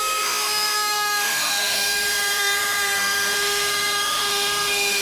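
Ryobi 18V ONE+ cordless trim router, about 29,000 RPM, with a 3/8-inch roundover bit cutting along a board's edge: a steady high whine over a cutting hiss. The pitch sags slightly as the bit bites into the wood and rises again near the end as the load comes off.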